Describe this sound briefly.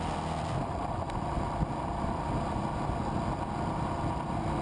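KTM adventure motorcycle engine running steadily under way on a gravel road, its pitch slowly rising as the bike speeds up, with rough wind and road noise.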